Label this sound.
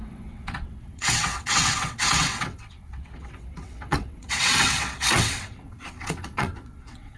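screwdriver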